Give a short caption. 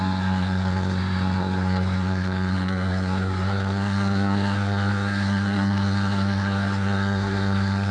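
Skywalker X8 flying wing's motor and propeller droning steadily in flight, heard from the nose of the aircraft.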